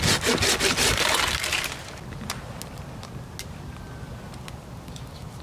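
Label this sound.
hand saw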